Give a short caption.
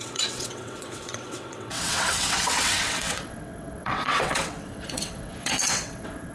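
Tableware being handled: a few sharp knocks and clinks of dishes and a glass set down on a wooden serving tray.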